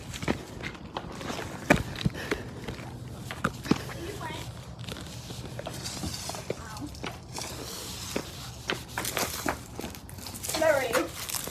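Footsteps on a concrete driveway, a run of light scuffs and taps, with faint children's voices in the background.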